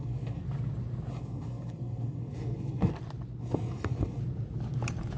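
Handling noises: a series of short knocks and clicks as gloved hands move a sealed card box and a black cloth, the sharpest about three seconds in, over a steady low hum.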